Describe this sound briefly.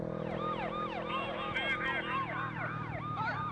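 Siren yelping.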